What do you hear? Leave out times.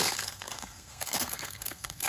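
Footsteps crunching over rough, wet ground.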